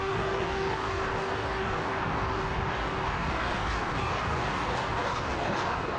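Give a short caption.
Airbus A330-300 with Rolls-Royce Trent 700 engines on its takeoff run and climb-out, heard from a distance as a steady jet roar.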